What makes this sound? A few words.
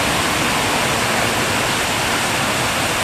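waterfall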